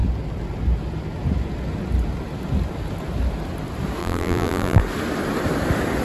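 Rain and a low rumble heard from inside a car, giving way about four seconds in to the steady, louder rush of fast-flowing brown floodwater from an overflowing creek. There is a single sharp knock shortly after the water sound begins.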